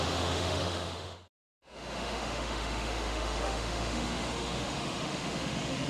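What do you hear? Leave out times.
Traffic on a steep hairpin.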